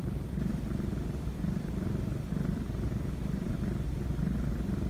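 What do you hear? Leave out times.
A tabby cat purring steadily and faintly: a low, even rumble.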